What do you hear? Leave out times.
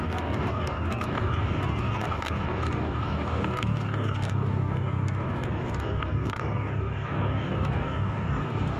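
Riding a motorcycle through city traffic: wind buffeting the phone's microphone over the engine and road noise, with the engine pitch rising and falling a few times.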